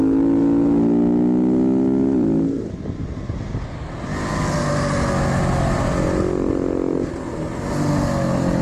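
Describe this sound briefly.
KTM 690 SMC R supermoto's single-cylinder engine under hard acceleration, its note climbing through each gear and dropping at the shifts.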